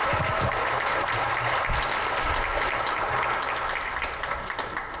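Audience applauding, the clapping thinning out and getting quieter toward the end.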